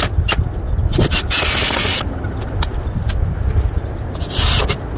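Cordless drill driving screws into the wooden shed frame in three short bursts of about half a second each, over a low rumble.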